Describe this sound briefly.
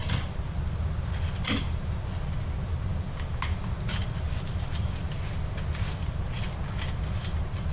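Fillet knife slicing a fillet off a yellowtail snapper on a plastic cutting board: soft scrapes and small clicks at irregular moments, over a steady low hum.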